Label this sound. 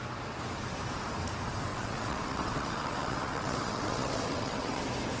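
traffic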